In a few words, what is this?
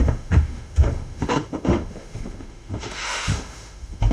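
door, footsteps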